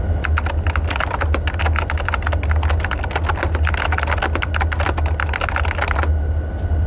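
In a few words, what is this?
keyboard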